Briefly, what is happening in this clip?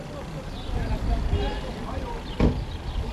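Wind and riding rumble on the microphone of a camera mounted on a bicycle rolling over stone paving.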